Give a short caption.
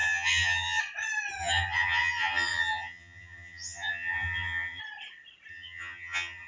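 Rooster crowing over and over, with clucking between the crows.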